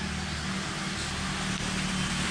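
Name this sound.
motor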